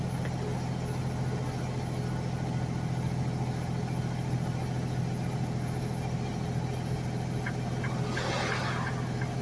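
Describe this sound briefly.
Semi truck's diesel engine droning steadily, heard from inside the cab.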